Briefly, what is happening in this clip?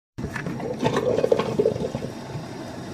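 Technivorm Moccamaster drip coffee maker brewing: a steady watery running and bubbling as hot water passes through and coffee streams into the glass carafe.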